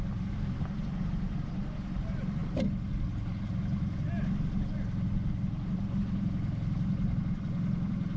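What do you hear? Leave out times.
Small outboard motor pushing a sailing trimaran along at a steady speed, its hum stitched together from several short clips.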